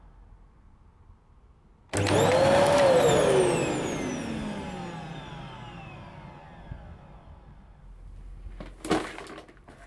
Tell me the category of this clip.
Sound effects > Objects / House appliances